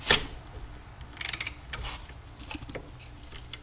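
Ratcheting torque wrench tightening the bolts of a cam gear on a VW Type 1 camshaft. There is a sharp metallic click about a third of a second in, a quick run of ratchet clicks around one and a half seconds in, and a few lighter ticks after.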